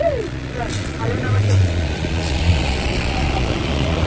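A road vehicle's engine rumbling as it passes, growing louder from about a second in. Brief voices sound over it near the start.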